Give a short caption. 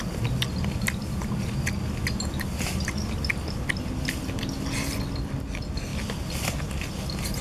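Close-up eating sounds: a person chewing roast chicken, with many short, irregular mouth smacks and clicks over a steady low hum.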